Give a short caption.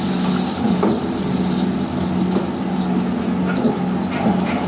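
Steady low hum of a wok stove and its overhead extractor fan, with a steel ladle and brush scraping and clinking against a carbon-steel wok. There are stretches of hissing and sizzling from the hot wok as it is cleaned and oiled.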